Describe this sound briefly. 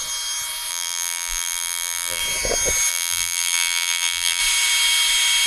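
Small electric cooling fans on an RC truck's motor and speed controller running, a steady high whine with an airy hiss, keeping the motor cool after a hard run.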